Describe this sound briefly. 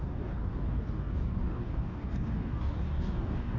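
City street traffic: a steady rumble of road noise from cars and vans on a multi-lane avenue.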